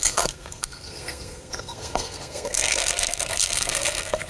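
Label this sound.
bird, pouring seed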